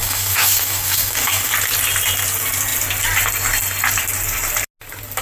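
Bata fish deep-frying in hot oil in a metal kadai, a steady sizzle with scattered crackles and pops. The sound cuts out for a moment about five seconds in, then the sizzle resumes.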